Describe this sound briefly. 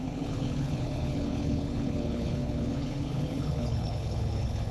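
Diesel engine of a Kato mobile crane, heard from inside its cab, running under hydraulic load as a slung bundle of steel shoring jacks is lowered.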